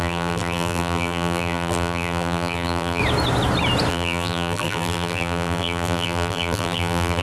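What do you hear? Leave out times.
Hand screwdriver driving screws into a pine strip.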